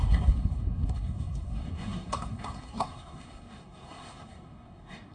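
A few light clinks and taps on a stainless steel bowl, over a low rumble that fades away.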